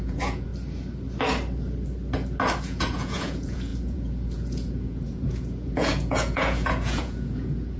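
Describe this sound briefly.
Kitchen knife chopping raw peeled shrimp on a wooden cutting board.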